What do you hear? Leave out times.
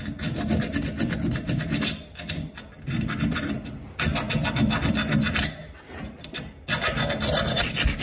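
Hand files rasping on the steel of a double-bit axe head clamped in a vise.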